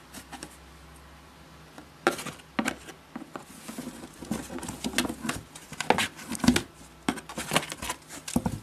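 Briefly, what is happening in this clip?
Irregular scratching, scraping and tapping on a cardboard shoebox, as a cat inside claws and bats at a teaser wand pushed through a hole in the side. The wand's stick knocks and rubs against the cardboard.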